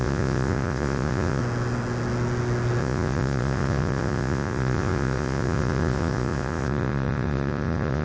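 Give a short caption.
Radio-controlled Air Tractor model plane's motor and propeller, picked up by the onboard camera.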